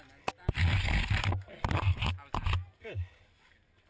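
Loud rustling and scraping of climbing harness gear being handled close to the microphone, with two sharp clicks about half a second in, as a gloved hand works at the chest karabiner.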